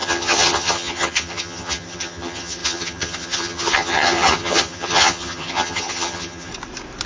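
Blue crabs in a steamer pot, their shells and legs clicking and scraping against each other and the metal in irregular crackling clusters.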